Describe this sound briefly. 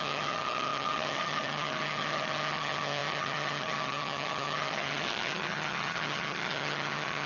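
Swing blade sawmill's engine running steadily under load while cutting a log.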